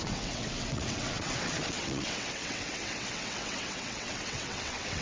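A vehicle driving through floodwater over a paved road, its wheels throwing up spray: a steady rushing wash of water.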